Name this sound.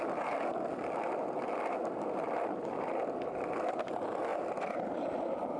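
skateboard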